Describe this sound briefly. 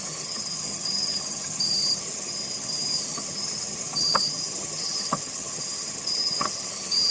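Chorus of crickets and other insects.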